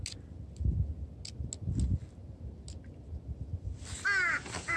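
A crow cawing twice, a harsh call about four seconds in and a shorter one near the end. Light clicks and a couple of soft knocks come before it.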